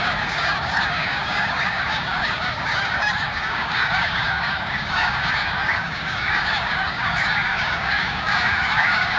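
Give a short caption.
A large flock of snow geese calling all at once, a dense, unbroken din of overlapping honks.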